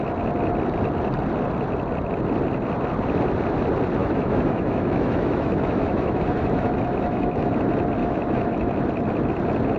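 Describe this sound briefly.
A 52-volt e-bike motor running at steady speed.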